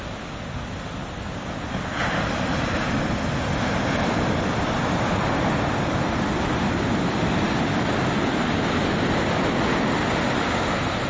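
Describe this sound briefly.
Ocean surf breaking on a sandy beach and rocks, foam rushing up the shore. The roar swells and fades in long surges as each set of breakers comes in.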